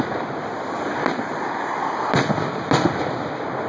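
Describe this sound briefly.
Fireworks display.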